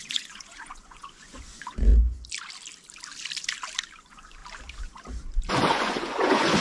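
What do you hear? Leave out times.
Canoe paddle strokes in a slow creek.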